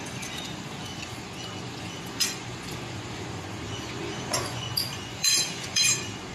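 Metal fork clinking against a glass bowl of noodles: a few sharp clinks, one before the middle and a cluster later on, the two loudest about two-thirds of the way through.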